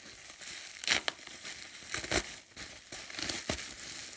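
Plastic bubble wrap being handled and unwrapped: a steady crinkling, with several sharp crackles.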